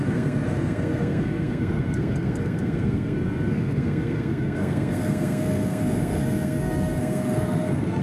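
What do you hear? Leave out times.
Jet airliner in flight heard from inside the cabin over the wing: a steady, loud roar of engines and airflow with a constant engine whine running through it.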